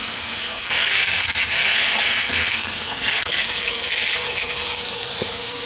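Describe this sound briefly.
K'nex ball machine running: red plastic balls roll along plastic track and knock and clatter through the K'nex elements, making many sharp clicks and rattles. A faint steady hum from the machine's motorised lifts runs under them.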